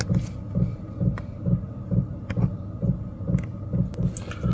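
A low, even pulsing that repeats about two to three times a second, with a few faint clicks over it.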